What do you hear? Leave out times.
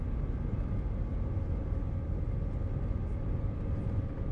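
Airbus A320 jet engines heard from inside the cabin over the wing, from taxi onto the runway through the takeoff roll up to rotation: a loud, steady rumble with several steady whining tones above it.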